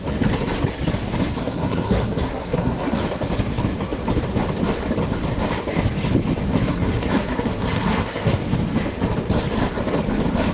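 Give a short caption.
Tokyu 2020 series electric commuter train running past, its wheels clacking over rail joints and points over a steady rumble.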